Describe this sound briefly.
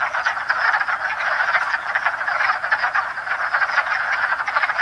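A full breeding chorus of wood frogs in a vernal pool.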